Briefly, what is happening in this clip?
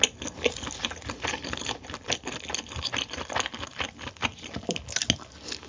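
Close-miked eating sounds: biting into and chewing sticky, sauce-coated roasted chicken wings, with wet mouth sounds and a dense run of small clicks.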